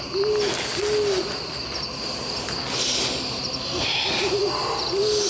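An owl hooting: short low hoots, each under half a second, three in the first second and a half and two more near the end, over a steady high insect trill. Two soft hisses come in between.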